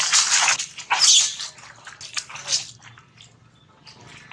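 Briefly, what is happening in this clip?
Baby macaque screaming in repeated hoarse, noisy bursts.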